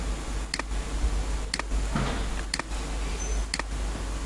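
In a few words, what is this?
computer mouse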